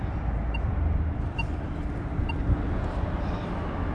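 A road vehicle's steady low engine and road rumble on the nearby street, with a faint hum that fades about three seconds in.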